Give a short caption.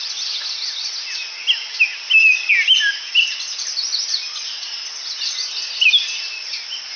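Forest ambience.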